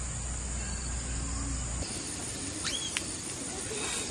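Outdoor forest ambience: a steady, high-pitched insect drone, with a single short bird whistle about three seconds in.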